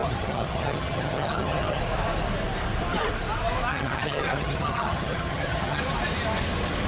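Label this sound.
truck engine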